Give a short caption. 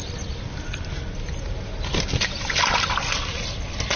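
Nylon cast net rustling and crackling against dry grass as it is handled and fish are picked out of it.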